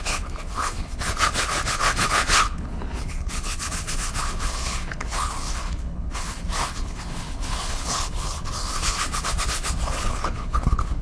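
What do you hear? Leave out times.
Cardboard toilet-paper tube rubbed and scratched between the fingers close to the microphones, a dense scratchy rustle.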